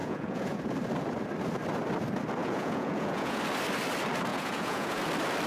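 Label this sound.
jet airliner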